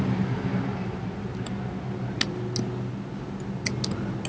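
A handful of sharp, irregular computer mouse clicks over a faint steady low hum.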